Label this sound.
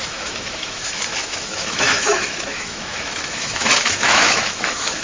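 animals scuffling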